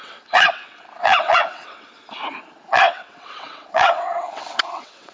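A small dog barking at a snowman: about five sharp barks, two of them in quick succession, with the last drawing out into a longer sound.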